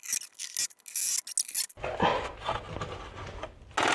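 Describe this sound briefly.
Short, sharp scraping strokes of a hand tool on cement board.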